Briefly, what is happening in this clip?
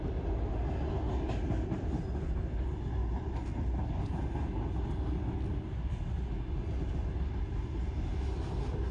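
Freight train passing on the neighbouring track: a steady, loud rumble with the clatter of its wheels over the rail joints.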